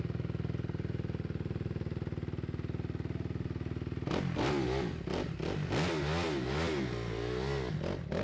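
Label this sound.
dirt bike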